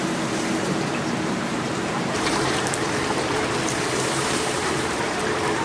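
Chicken deep-frying in a cauldron of hot oil: a steady, even sizzle.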